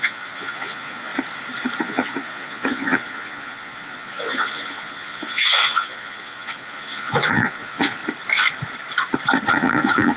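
Shovel digging gravel and stones from a riverbed in the water, with irregular scrapes, knocks and splashes, the loudest about halfway through and in the last few seconds. The river flows steadily underneath.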